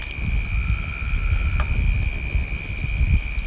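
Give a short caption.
Insects chirring in a steady, unbroken high tone, with short higher calls coming and going at irregular times. A low rumble runs underneath, and a few sharp clicks stand out.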